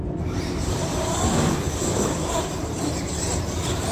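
Radio-controlled monster trucks launching and racing on a carpet track: a high motor whine and a rush of tyres that starts about half a second in and builds, loudest as one truck passes close near the end.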